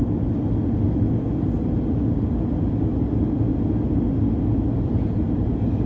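Steady cabin noise inside a Boeing 737-900 in flight: the rumble of its CFM56 engines and airflow, strongest in a low, even band with no breaks.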